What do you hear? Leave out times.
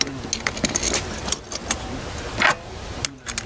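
Stainless-steel sampler parts and fittings handled and fitted together by hand: scattered light metal clicks and clinks, coming in clusters.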